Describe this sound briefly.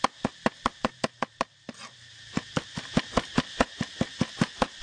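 Cleaver chopping raw pork on a wooden cutting board to mince it. A few scattered strokes come first.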